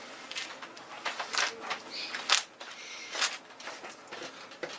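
Small metal trowel scraping wet DAP cement out of a plastic quart tub and spreading it across a hard surface: a string of irregular short scrapes and clicks.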